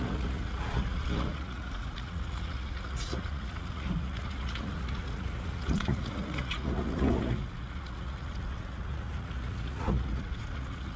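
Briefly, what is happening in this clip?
Heavy wind buffeting on the microphone over a low rumble from the Toyota Hilux pickup driving along a rutted, muddy field track, with scattered knocks.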